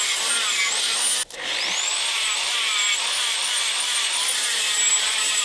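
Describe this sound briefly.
Electric angle grinder with a sanding disc grinding cured epoxy and fiberglass on a boat transom, sanding back and bevelling the hole repairs. Its whine wavers in pitch with the load.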